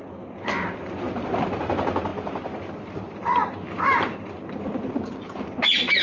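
Parrots calling: a handful of short, harsh screeches, the loudest a pair about six seconds in, with a scratchy stretch of chatter in the first few seconds.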